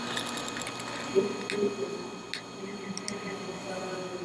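Room tone inside a telescope dome: a steady high whine of several tones from running equipment, with scattered sharp clicks, two louder ones about one and a half and two and a half seconds in.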